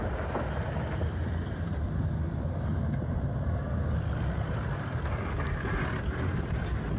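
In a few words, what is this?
car engine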